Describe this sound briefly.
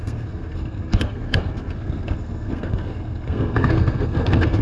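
Boat motor running steadily as the fishing boat travels upriver, with a few short sharp knocks over it.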